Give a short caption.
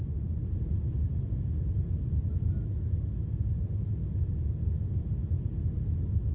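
Steady low rumble of a Boeing 747-8's cabin on approach, the jet engine and airflow noise heard from a window seat, with a faint steady high whine above it.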